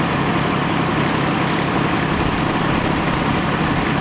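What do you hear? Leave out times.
Class 14 diesel-hydraulic locomotive's Paxman Ventura V6 engine running steadily as the locomotive travels along the line, heard from the cab window, with wheel and rail noise.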